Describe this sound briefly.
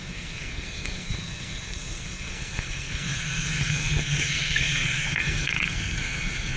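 Muffled underwater sound picked up by a GoPro in its waterproof housing: a steady watery hiss with scattered sharp clicks and knocks.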